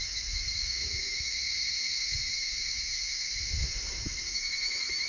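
A steady chorus of insects, a high continuous trill, with a few low thumps near the start and about three and a half seconds in.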